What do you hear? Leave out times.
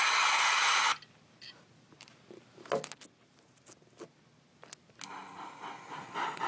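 Sound decoder in a model B&O 0-10-0 steam locomotive (TCS WOW Sound) playing steam sounds through its small speaker.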